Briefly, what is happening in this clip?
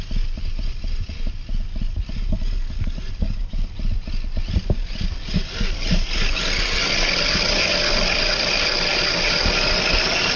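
Small electric RC drift car's motor whining as it is driven on asphalt.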